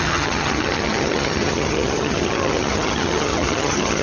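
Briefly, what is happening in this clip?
Shallow cascade of water rushing and splashing over rocks: a steady, even hiss.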